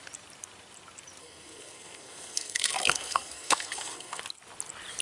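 Water dripping and trickling in short clusters of small splashes, starting about two and a half seconds in and coming again near the end.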